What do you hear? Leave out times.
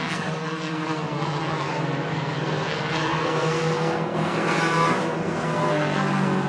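Several stock car engines running hard on a short oval. Their pitches overlap and rise and fall in repeated sweeps as the cars accelerate and ease off.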